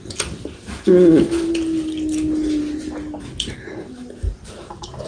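A person's voice: a short vocal sound about a second in that settles into one long steady hummed note lasting about two seconds and fading out. Faint clicks of shellfish shells being picked apart by hand run through it.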